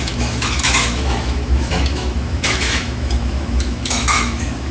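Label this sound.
chopsticks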